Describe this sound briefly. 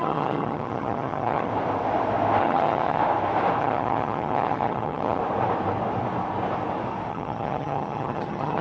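Kobe City Subway 6000 series train running, with the wheel-and-rail noise and occasional knocks over rail joints.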